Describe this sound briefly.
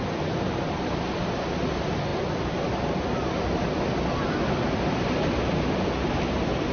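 Ocean surf breaking along a beach: a steady, continuous wash of waves.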